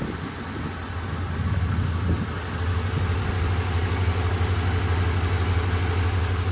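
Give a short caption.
High-mileage 2008 Ford F-150 pickup engine idling steadily, heard from over the open engine bay.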